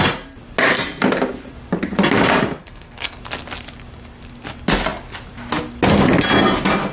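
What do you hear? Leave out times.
Tools and supplies set down one by one on a plastic bucket and a wood floor: an uneven run of knocks, clinks and clatters from a wire bucket handle, a hot glue gun and a metal framing square.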